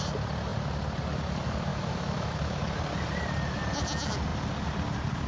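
A young goat bleating over a steady low rumble.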